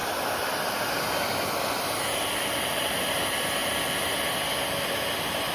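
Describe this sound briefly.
Handheld hair dryer blowing steadily on wet hair, a continuous rush of air whose tone shifts a couple of times as the dryer is moved around the head.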